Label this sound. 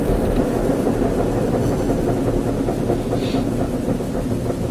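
car interior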